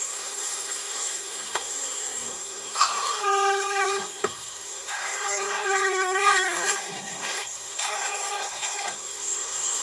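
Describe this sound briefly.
Dremel rotary tool with a grinder tip running at a steady high speed, grinding built-up old glue out of a wooden drawer joint.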